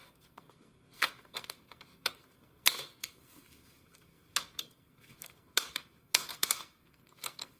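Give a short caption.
Plastic screen bezel of a Samsung laptop being pried off the display lid with a plastic card: a series of sharp, irregular snaps as the stiff plastic latches release one by one.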